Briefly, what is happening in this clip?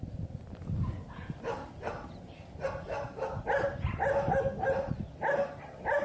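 A dog barking over and over in quick runs of short barks.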